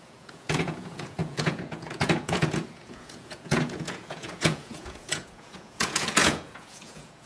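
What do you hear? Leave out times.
Plastic clicks and knocks as a toner cartridge is slid and seated into an HP LaserJet M140we laser printer.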